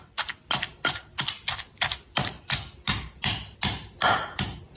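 Stone pestle pounding raw tamarind pulp and red chilli paste in a stone mortar: steady strikes, about three a second.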